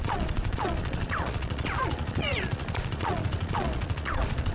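Rapid automatic gunfire that starts suddenly, with a falling whine about twice a second, like bullet ricochets. It is fast, even shooting through the whole burst.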